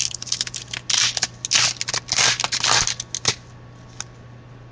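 Hockey card pack wrapper being torn open and crinkled by hand: a quick run of crackling, rustling tears that stops about three and a half seconds in.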